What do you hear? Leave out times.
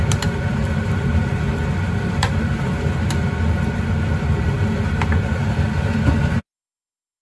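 Steady low kitchen rumble with a few light clinks of a ceramic soup spoon against the pot as the soup is stirred.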